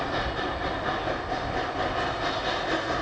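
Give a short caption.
Geared steam locomotive working up a grade, a rapid beat of exhaust over the rolling and clatter of the wooden passenger cars, growing a little louder as the train approaches.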